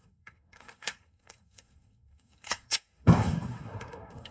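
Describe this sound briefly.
Glock 43x 9mm pistol being handled and reloaded: scattered small metallic clicks.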